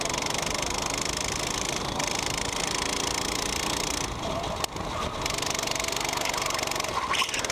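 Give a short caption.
Kart engine running hard, heard from on board the kart, its pitch rising and falling as the kart accelerates out of corners and lifts into them.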